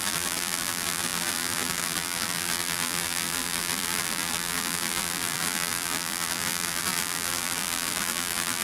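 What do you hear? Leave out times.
Heavy rain pouring steadily: a dense, even hiss of a downpour with no let-up.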